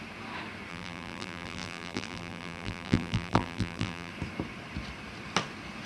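Small scissors cutting paper on a wooden tabletop: a run of about ten sharp clicks and knocks from about two and a half seconds in to near the end, over a steady hiss.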